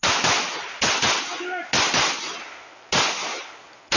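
9mm pistol fired eight times: three quick double taps, then two single shots about a second apart, each shot with a short ringing tail. A man's brief shout comes between the second and third pairs.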